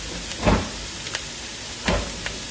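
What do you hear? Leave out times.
Onions, mushrooms and sun-dried tomatoes frying in corn oil in a pan: a steady sizzle with scattered small pops.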